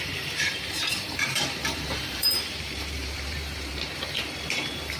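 Steel spatula clinking and scraping against a stainless-steel kadhai while spices are stirred into frying tomatoes: a handful of sharp clinks, the loudest about a second and a half and two and a half seconds in, one with a brief metallic ring.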